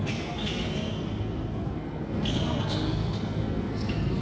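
Indoor basketball game: short, high-pitched sneaker squeaks on the hardwood court as players run, with the ball bouncing over steady gym noise.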